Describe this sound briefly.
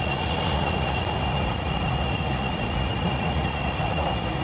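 Steady running rumble of a 651 series limited-express electric train, heard from inside the passenger cabin while it travels.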